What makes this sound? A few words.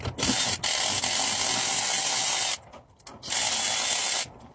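power tool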